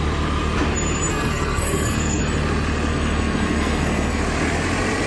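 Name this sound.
vehicle engine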